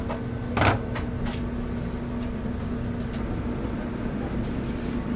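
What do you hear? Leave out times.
Food-prep handling sounds: scattered clinks and knocks of a utensil and hands against a steel pot.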